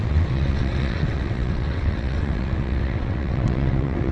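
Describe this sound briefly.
Steady low rumble of a Caltrain commuter train pulling away from the station, fading into a general background roar.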